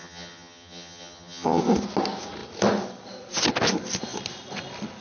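Handling noise from the recording phone: a few sharp knocks and rubbing close to the microphone, bunched together in the middle, then lighter rustling.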